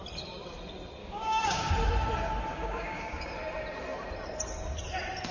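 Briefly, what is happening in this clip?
Volleyball rally: a few sharp smacks of hands striking the ball.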